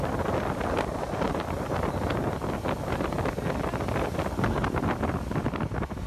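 Loud, steady wind buffeting the microphone of a small motorboat under way, with the boat's running noise beneath.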